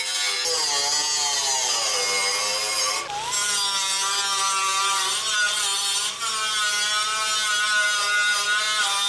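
Pneumatic right-angle die grinder with a small abrasive disc grinding on a steel radiator core support. Its whine sags in pitch as it is pressed into the metal, cuts out briefly a little over three seconds in, spins back up and runs on fairly steadily.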